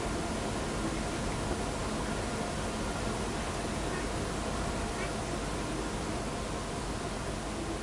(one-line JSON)
{"title": "workum, het zool: marina, berth h - the city, the country & me: marina, aboard a sailing yacht", "date": "2011-06-29 00:25:00", "description": "rain water dripping off\nthe city, the country & me: june 29, 2011", "latitude": "52.97", "longitude": "5.42", "altitude": "1", "timezone": "Europe/Amsterdam"}